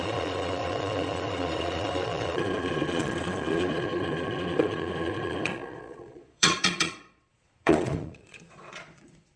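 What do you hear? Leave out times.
Bench drill press running steadily while drilling a metal part.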